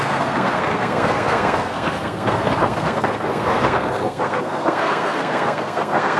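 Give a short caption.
Small open two-seater trials car's engine running under load as it climbs slowly up a grassy slope, partly buried under heavy wind buffeting on the microphone.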